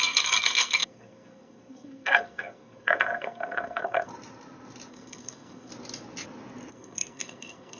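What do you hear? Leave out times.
A metal spoon and chopsticks clink and scrape against ceramic dishes.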